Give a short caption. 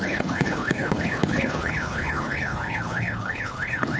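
Aerial fireworks going off in clusters of bangs and crackling, loudest in several stretches through the display.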